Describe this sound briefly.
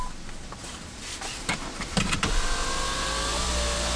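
Knocks and clicks inside a 2014 Jeep Compass as things are handled.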